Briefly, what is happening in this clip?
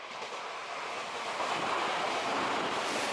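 Odakyu electric commuter train passing close by at speed: wheels on rail build to a loud rumble with a regular clacking over the rail joints.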